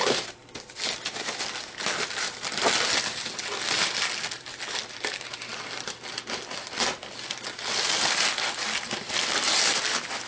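Grey plastic postal mailer bag crinkling and rustling as it is opened and a cardboard box is pulled out of it, with a sharp click about six and a half seconds in.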